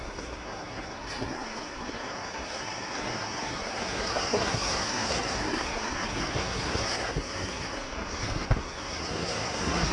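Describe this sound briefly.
Rushing whitewater of a river rapid around a kayak, a steady roar that grows louder as the boat runs into the waves, with wind buffeting the microphone.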